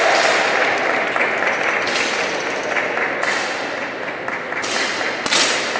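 About five 10 m air pistol shots going off one after another, each a sharp pop with a short ring of echo, over a background of applause that fades away.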